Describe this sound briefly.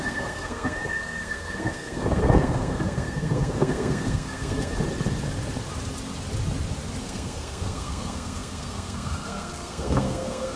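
Thunderstorm.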